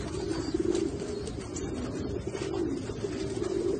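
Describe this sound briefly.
A flock of white release doves (white homing pigeons) cooing, a low rolling coo going on continuously.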